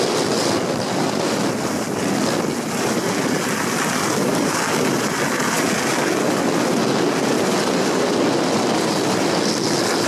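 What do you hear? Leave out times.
Wind rushing over the microphone of a mountain bike coasting fast downhill, mixed with the steady rolling noise of its knobby tyres on packed snow, swelling and easing slightly as speed changes.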